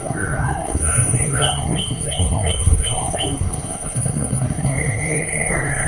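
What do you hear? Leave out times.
Garden birds calling faintly.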